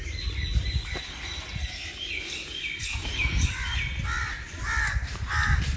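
Birds calling outdoors: a thin steady high note through the first half, then a run of about four short calls in the second half, over a low rumble.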